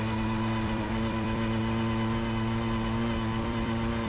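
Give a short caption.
Tomos A3 moped's small two-stroke single-cylinder engine running steadily at cruising speed.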